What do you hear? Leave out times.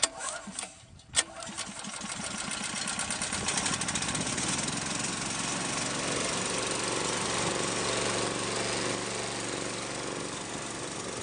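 Belaire gas air compressor's 13 HP Honda single-cylinder engine (GX390) being pull-started.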